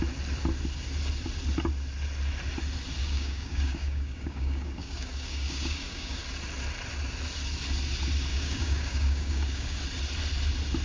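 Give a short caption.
Wind buffeting the microphone in a heavy, steady rumble, over the even hiss of a snowboard gliding across ice.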